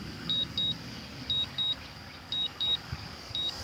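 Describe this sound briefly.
DJI Phantom 4 return-to-home alarm from the remote controller.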